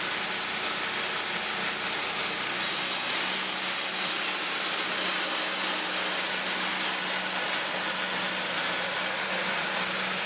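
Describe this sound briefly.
Wood-Mizer LT10 band sawmill running steadily under load, its engine driving the band blade through a sweet gum log as it slabs off a board.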